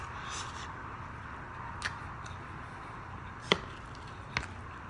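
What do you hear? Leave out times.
Close-up eating sounds of a person biting and chewing fried chicken and pulling the meat off the bone, with scattered short clicks and crackles.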